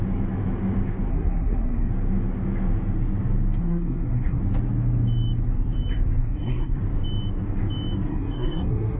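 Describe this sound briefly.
JCB Fastrac 8310 tractor's diesel engine running steadily under way, heard from inside the cab.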